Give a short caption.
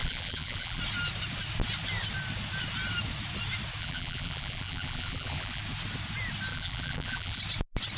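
Wild birds calling around a pond: many short high chirps and brief whistled notes over a low steady hum, with a few faint clicks.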